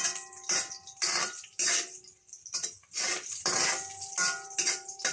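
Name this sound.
wok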